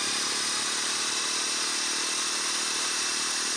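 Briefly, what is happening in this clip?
Electric drill with a starter bit spinning a two-stroke string trimmer's engine over through its electric-start socket. It runs in two bursts.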